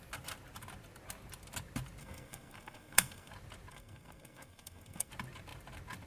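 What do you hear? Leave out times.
Sharp plastic clicks and taps from hands handling and fitting parts of a PlayStation 4 Slim's disc drive mechanism.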